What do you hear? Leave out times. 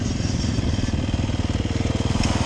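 Sherco 300 SEF Factory's single-cylinder four-stroke enduro engine heard onboard while riding, its pitch rising and falling as the throttle is opened and closed, with several louder bursts of acceleration.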